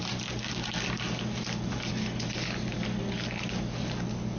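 Steady low hum of commercial kitchen equipment, with scattered light taps and clicks of things being handled, most of them in the first few seconds.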